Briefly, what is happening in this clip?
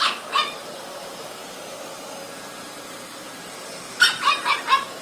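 French Bulldog puppy barking in rapid clusters of short, high-pitched barks.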